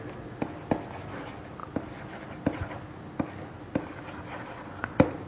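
A pen writing by hand: faint, irregular taps and short scratchy strokes as words are written out.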